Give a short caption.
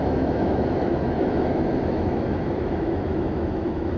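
Boeing 737-200's Pratt & Whitney JT8D turbofan engines running at taxi power: a loud steady rumble with a high whine.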